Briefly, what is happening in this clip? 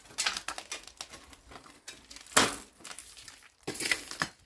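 Irregular clattering, knocking and scraping as old brooms, shovels and other junk are picked up, moved and dropped, with a few sharper bangs scattered through.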